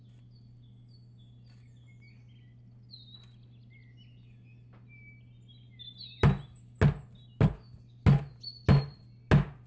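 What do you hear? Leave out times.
Songbirds chirping and calling steadily from a background nature recording.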